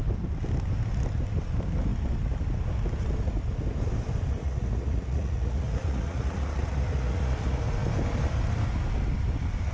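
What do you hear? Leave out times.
Heavy wind buffeting on the microphone of a motorcycle under way, with the engine's note faintly rising and falling beneath it.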